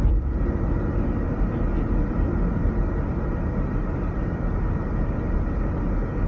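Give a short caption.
Car driving at a steady speed on an open road: an even, low engine and tyre noise that neither rises nor falls.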